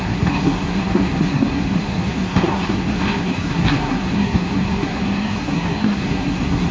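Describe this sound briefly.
JCB 3DX backhoe loader's diesel engine running steadily while the backhoe arm works, with a few sharp knocks scattered through.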